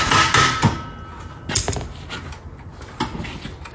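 Sharp metal clicks and knocks from handling a truck seat's steel frame and its mechanism: a quick run of about five clicks in the first second, then single knocks about two and three seconds in.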